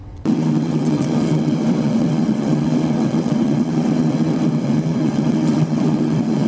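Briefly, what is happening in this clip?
Steady whooshing noise of a machine or blower running.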